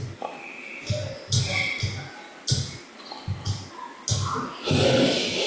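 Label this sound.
computer mouse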